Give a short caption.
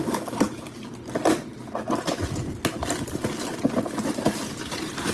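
Plastic shrink wrap being torn and crinkled off a cardboard trading-card hobby box, with irregular sharp crackles and handling knocks.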